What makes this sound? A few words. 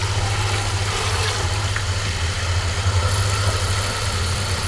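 water hose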